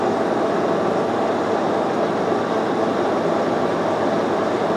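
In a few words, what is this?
lathe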